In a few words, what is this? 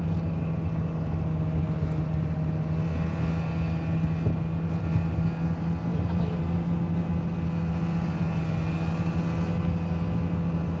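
snowmobile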